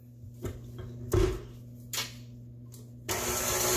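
A few knocks and one loud clunk as a tilt-head stand mixer is handled and its whisk head lowered into the bowl, then a little over three seconds in the mixer's motor starts and runs with a steady whirr, the wire whisk beginning to beat egg yolks, sugar and lemon zest.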